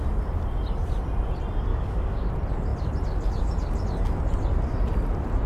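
Outdoor city waterfront ambience: a steady low rumble, with a few faint, short bird chirps scattered through it.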